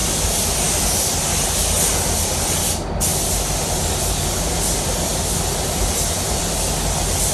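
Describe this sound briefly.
Air-fed automotive spray gun hissing as it sprays paint onto a bumper.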